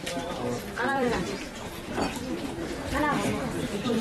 Erdene Zuu, Harhorin, Mongolië - Monks chanting at old temple in Korokum
Monks chanting at old temple in Korokum